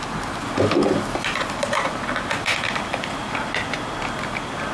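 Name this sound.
cable plug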